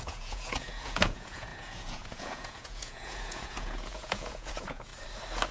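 Rustling and a few sharp knocks as a cardboard subscription box and its packaging are handled, over a steady low hum.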